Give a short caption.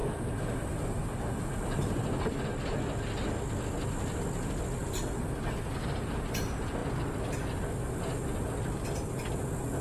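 TEM2 diesel shunting locomotive running steadily as it hauls a train of open freight wagons, with wheels and wagons rumbling over the rails.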